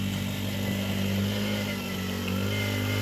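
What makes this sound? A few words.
ATV engine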